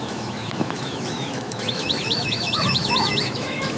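A bird singing faintly, with a quick run of about eight repeated rising-and-falling high notes near the middle. There is a single sharp click earlier on.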